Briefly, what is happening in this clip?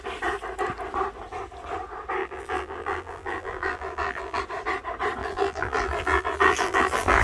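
German shepherd panting quickly and steadily, close by, out of breath after a run.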